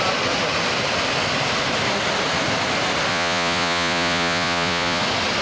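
Large waterfall in heavy flow: a steady, even rush of falling water.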